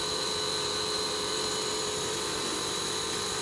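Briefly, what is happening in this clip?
PVC blown-film machine running: a steady mechanical drone with a constant high whine over a lower hum.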